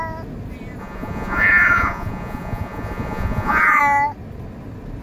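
Cat shut in a pet carrier meowing over and over, one long drawn-out meow about every two seconds, each curving up and then easing down in pitch.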